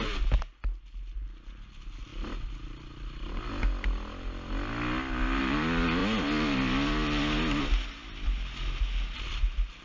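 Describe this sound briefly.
A motocross bike's engine under hard riding, its revs climbing and dropping again and again as the throttle is worked.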